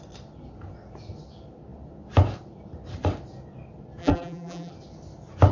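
Large kitchen knife chopping eggplant on a wooden cutting board: four sharp knocks of the blade striking the board, roughly a second apart, starting about two and a half seconds in.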